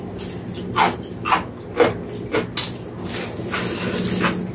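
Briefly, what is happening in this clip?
Close-miked eating of a vegetable pancake: wooden chopsticks clicking and scraping on a pan as pieces are picked up, and wet chewing with sharp mouth clicks.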